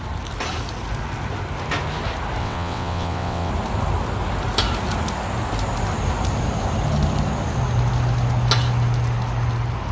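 Steady sizzling hiss of hot dogs cooking on a Blackstone flat-top griddle, with a few sharp clicks of a metal spoon.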